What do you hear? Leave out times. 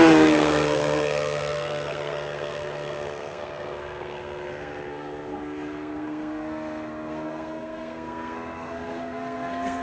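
Radio-control P-40 warbird's Saito 1.00 four-stroke glow engine flying a pass.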